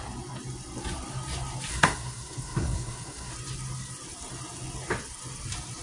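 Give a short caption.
Ground beef sizzling as it browns in a frying pan, over a steady low hum. Four sharp clicks break it.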